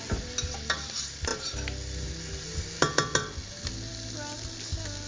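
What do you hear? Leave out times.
Vegetables sizzling in a stainless steel pot as a metal spoon stirs them, clicking and scraping against the pot.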